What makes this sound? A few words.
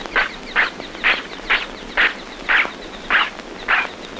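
pencil on paper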